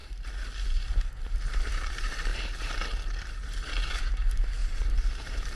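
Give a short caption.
Skis sliding and scraping over snow during a downhill run, with wind buffeting the camera microphone in a constant low rumble.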